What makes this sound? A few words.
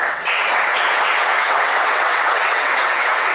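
applause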